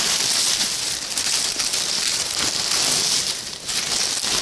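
Dry forest litter rustling and crackling as it is brushed and dug away around a porcini mushroom to uncover it, with many small crackles and two louder swells.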